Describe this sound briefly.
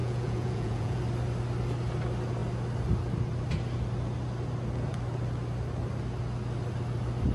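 A steady low mechanical hum, with a few short knocks scattered through it.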